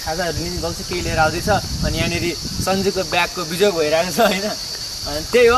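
A man talking over a steady, high-pitched chorus of insects in the trees.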